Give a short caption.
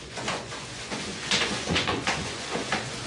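Plastic wrapping crinkling and rustling as a coffee machine's bean container is pulled out of its bag by hand.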